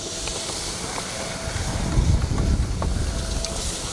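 Skis scraping over packed snow during a T-bar drag-lift ride, with wind rumbling on the microphone in uneven gusts, strongest about two seconds in.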